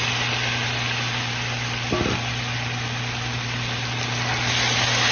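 Raw seasoned chicken pieces sizzling in hot oil with browned onions in a frying pan, just added. There is a brief knock near the middle, and the sizzle swells about four and a half seconds in as a wooden spoon stirs the chicken.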